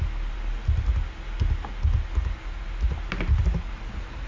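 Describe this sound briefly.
Computer keyboard typing in short, irregular runs of keystrokes.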